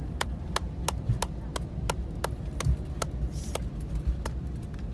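A man clapping his hands steadily, about three claps a second, to applaud the landing, over the steady low rumble of an Airbus A350-900's cabin as it rolls along the runway.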